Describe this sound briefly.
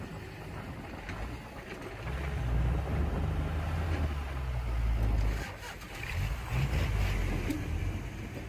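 Heavy earthmoving machinery at work, an excavator and a dump truck, with a steady low diesel engine drone.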